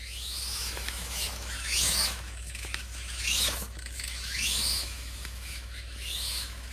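Small electric motor and gearbox of a mini RC monster truck revving in five short bursts, each a rising whine, about one every second and a half.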